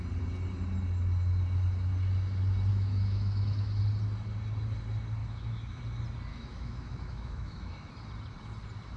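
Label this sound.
rumble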